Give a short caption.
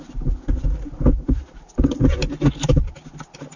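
Irregular soft rubbing, light taps and low thumps as hands press and smooth dry carbon-fibre cloth into a plastic mould and handle the mould on the bench.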